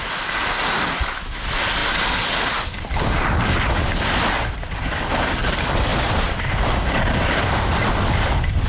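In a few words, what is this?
skis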